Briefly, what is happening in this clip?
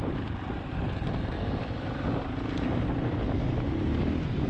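KTM 500 EXC-F single-cylinder four-stroke dirt-bike engine running under load up a trail, its note rising and falling with the throttle, buried in heavy wind noise on the microphone.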